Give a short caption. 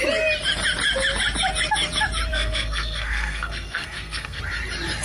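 Women laughing.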